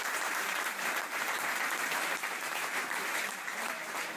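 Crowd applauding, a dense patter of many hands clapping that eases off a little toward the end.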